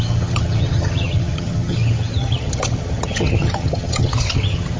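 Scattered light clicks and ticks of long-nosed pliers and lure hooks while a hooked northern pike is being unhooked by hand, over a steady low hum and faint bird chirps.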